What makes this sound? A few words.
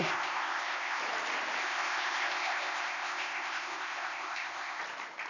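audience applause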